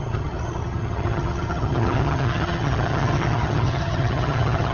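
Motorcycle engine running steadily while riding, getting louder about two seconds in.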